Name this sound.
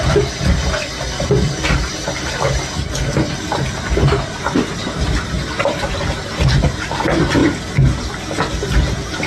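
water tap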